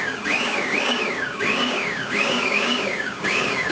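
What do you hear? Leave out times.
Food processor motor blending a smoothie of frozen bananas and berries.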